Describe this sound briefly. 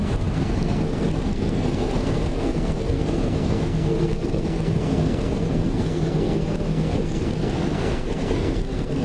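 Passenger train running along the line, heard from aboard: a steady rumble of wheels and carriage with a low, even droning tone, and a few faint ticks.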